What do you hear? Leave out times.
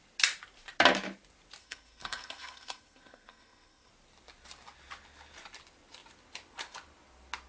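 Thin cardboard and sticky tape being handled: scattered light clicks and rustles as the folded sides are pressed together and taped.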